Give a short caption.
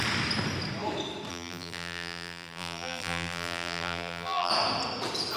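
Basketball dribbling and bouncing on a hardwood gym floor, with players shouting and calling out on court, echoing in a large gym.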